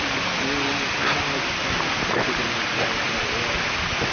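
Steady rush of a rain-fed waterfall pouring down a rock face, with faint distant voices and a short sharp knock about halfway through.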